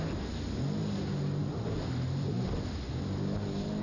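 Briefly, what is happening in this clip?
Sea-Doo personal watercraft engine and jet drive running under way, its pitch rising and falling a couple of times, over the constant rush and spray of rough water against the hull.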